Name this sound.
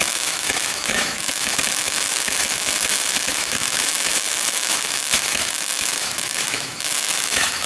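roman candle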